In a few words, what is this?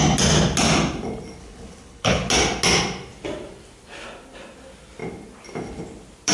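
hammer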